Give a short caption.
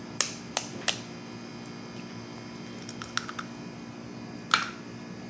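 Eggs being cracked into a mixing bowl.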